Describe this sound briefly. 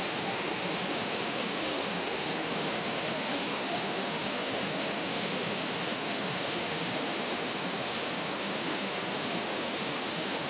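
Floodwater rushing down a street in a heavy downpour: a loud, steady rush of water.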